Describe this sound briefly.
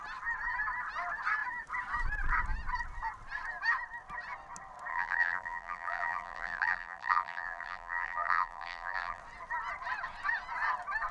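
A large flock of snow geese calling: many high honks overlapping into a constant chatter.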